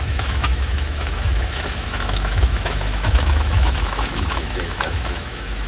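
Bratwurst, peppers and onions sizzling on a Blackstone propane flat-top griddle, a steady crackle of small pops over a low rumble.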